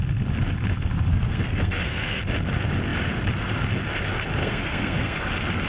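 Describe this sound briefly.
Loud freefall wind rushing over a helmet-mounted GoPro camera's microphone.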